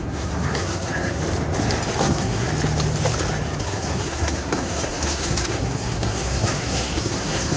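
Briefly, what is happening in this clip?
Footsteps of a person walking briskly on a dirt hiking trail, a steady run of soft footfalls.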